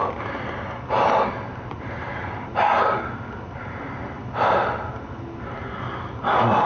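Heavy, labored breathing: five loud gasps about every two seconds, over a faint steady low hum.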